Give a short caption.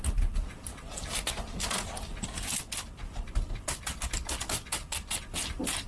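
Dry granola ingredients being handled in the kitchen.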